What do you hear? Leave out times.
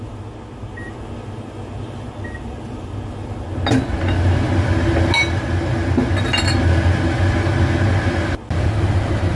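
A spoon clinks a couple of times against a small glass bowl.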